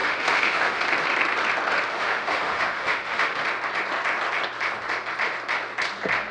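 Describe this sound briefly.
Audience applauding.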